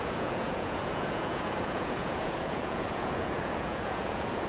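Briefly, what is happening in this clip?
Steady, even rushing noise with no distinct events or changes.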